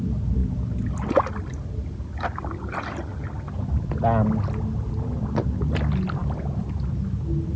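Hands splashing and sloshing in shallow muddy water, with a few sharper splashes scattered through.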